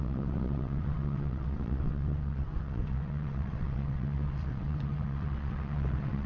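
Steady low motor hum with a rumble of wind on the microphone.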